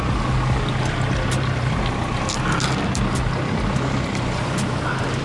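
A boat motor running steadily at low speed, a low even hum, with scattered light clicks and knocks of handling over it.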